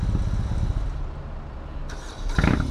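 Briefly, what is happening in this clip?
BMW R18's 1,800 cc boxer-twin engine idling steadily, its sound likened to a ship's engine.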